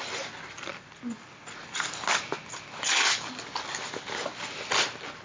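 Brown paper package being opened by hand: paper rustling and crackling, with a sharp snap a little after two seconds, a short tearing burst about three seconds in, and another sharp snap about five seconds in.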